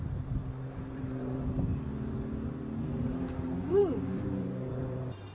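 A compact car's engine running at a steady speed as the car drives across a dirt field, with a brief rise in pitch about three and a half seconds in. The engine sound drops away shortly before the end.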